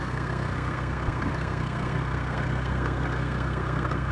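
Vehicle engine running at a steady low drone, heard from inside the moving vehicle, with some road noise.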